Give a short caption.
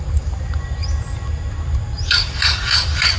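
Rhythmic pulsing call of a wild animal.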